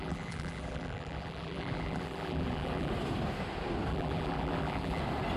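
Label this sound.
monorail train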